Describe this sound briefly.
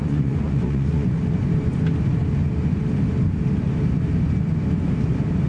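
Steady low rumble inside the cabin of an Airbus A350-900 taxiing on the ground, its Rolls-Royce Trent XWB engines at low power.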